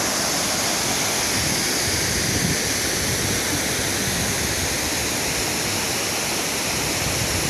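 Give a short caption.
Waterfall pouring over a rock ledge into a pool.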